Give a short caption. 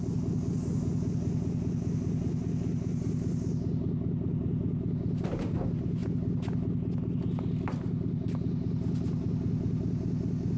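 Vehicle engine running steadily.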